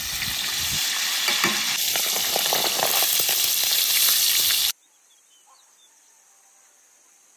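Breaded chicken deep-frying in hot oil: a loud, dense sizzle full of crackles and pops that cuts off suddenly about four and a half seconds in. After it there is only faint outdoor quiet with a few small chirps.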